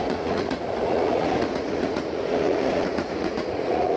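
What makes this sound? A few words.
train horn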